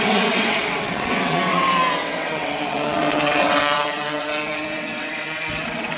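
Engines of racing longtail boats (vỏ lãi) running hard, several pitches at once. One drops in pitch as a boat goes by, a little before halfway through.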